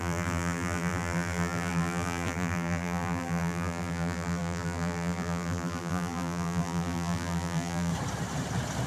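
Combine harvester engine running steadily with a low, even drone.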